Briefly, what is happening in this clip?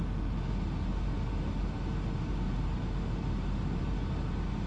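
Steady cabin noise inside a Boeing 757-300 over the wing on approach: a low engine rumble and rushing airflow, with a few faint steady hum tones over it.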